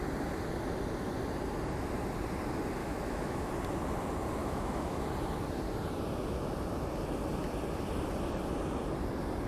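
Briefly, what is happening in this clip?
Steady rushing of river water pouring over a low concrete dam, an even, unbroken roar of white water.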